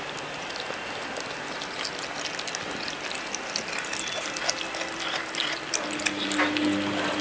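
Scottish Fold cats chewing and licking pieces of salmon off a plate: a run of small, wet, irregular smacks and clicks. A steady low hum joins about five and a half seconds in.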